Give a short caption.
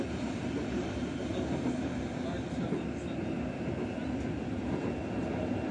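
Siemens B80 light-rail car running at speed, heard from inside the car: a steady rumble of wheels on the track with a steady low hum.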